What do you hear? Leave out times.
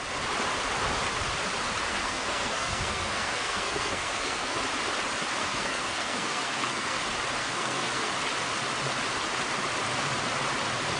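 Steady rushing of running water, even and unbroken.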